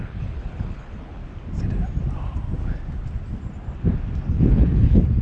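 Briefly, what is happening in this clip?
Wind buffeting the microphone in gusty surges of low rumble.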